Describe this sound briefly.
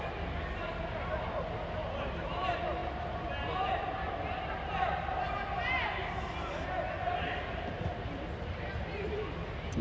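Players and spectators calling out and talking across a youth soccer game inside an air-supported dome.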